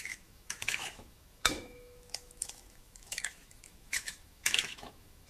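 Raw eggs being cracked one after another over a glass bowl: a string of sharp taps and shell crackles as the shells are broken and pulled apart. Twice a harder tap sets the glass bowl ringing with a clear tone.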